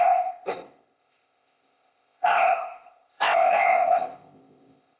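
Belgian Shepherd Tervueren puppy barking. It gives a bark with a short, weaker one right after it, then another bark about two and a half seconds in, then two quick barks a second later.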